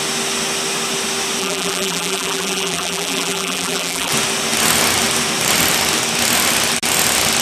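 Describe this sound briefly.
A shop vacuum runs steadily while an SDS Plus hammer drill with a half-inch carbide concrete bit bores into the concrete floor slab.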